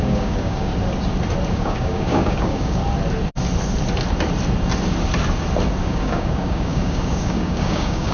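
Steady low room noise in a meeting room, with faint, indistinct murmured voices. The sound cuts out completely for an instant about three and a half seconds in.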